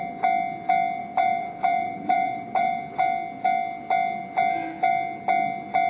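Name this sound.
crossing bell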